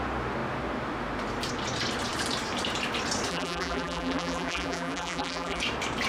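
Dissolved gelatin water poured from a frying pan into a stainless steel mixing bowl, trickling and splashing irregularly. The splashing picks up about one and a half seconds in.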